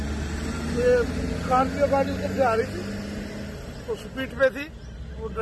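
A man's voice speaking in short phrases over a steady low rumble of road traffic, which fades about three and a half seconds in.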